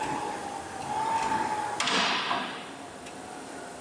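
Air-resistance ergometer's fan flywheel whirring with a slightly wavering tone, a sharp clack about two seconds in, and the sound getting quieter after that.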